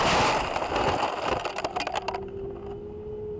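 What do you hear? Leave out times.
Racing motorcycle crashing into a gravel trap: loud wind and engine noise.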